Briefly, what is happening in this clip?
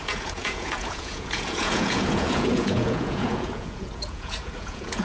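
Sea waves sloshing and washing against a rocky shoreline, swelling and easing.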